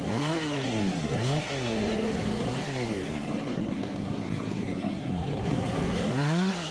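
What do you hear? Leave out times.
Husqvarna 555 two-stroke chainsaw limbing a felled red pine, revving up and falling back over and over as it cuts through branch after branch.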